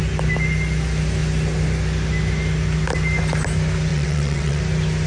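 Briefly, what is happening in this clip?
Kawasaki Ninja 400's parallel-twin engine idling steadily.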